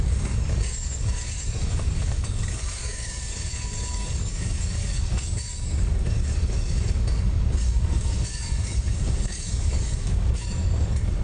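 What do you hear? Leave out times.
Norfolk Southern freight train's tank cars and boxcars rolling past with a heavy steady rumble and clicking wheels.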